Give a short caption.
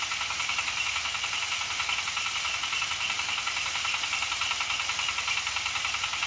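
Rice threshing machine running steadily under load, driven by its small single-cylinder diesel engine, with a constant rushing hiss from the threshing drum over the engine.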